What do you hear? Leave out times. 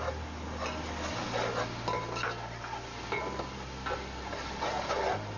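A ladle stirring and scraping through a frying masala of tomatoes, yogurt and spices in a metal pot, with the hot oil sizzling steadily: the yogurt has just gone into the frying masala.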